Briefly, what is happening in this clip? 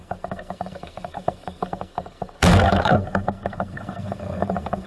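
Underwater clicks and rattling that quicken.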